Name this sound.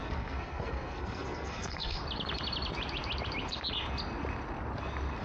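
bird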